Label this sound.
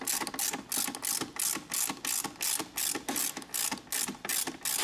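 ratchet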